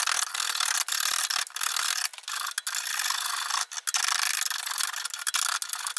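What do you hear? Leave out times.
A drill press boring into a wooden board, in two bouts.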